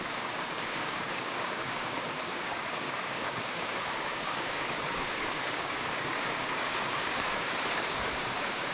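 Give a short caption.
Small mountain creek rushing over rocks: a steady, even rush of running water.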